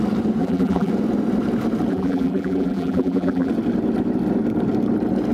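Engine of the towing watercraft idling steadily, a constant low hum with water and wind noise, heard from on board; it cuts off sharply near the end.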